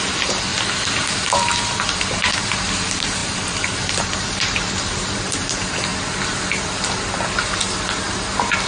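Shredded young ginger frying in hot oil in a wok: a steady sizzle with scattered sharp pops and crackles.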